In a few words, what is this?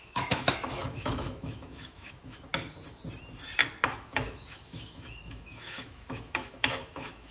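mortar and pestle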